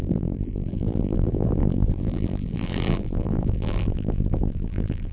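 Wet fishing net being hauled over a boat's side, water splashing and streaming off it, under heavy wind rumble on the microphone. Two louder splashes come about two and a half and three and a half seconds in.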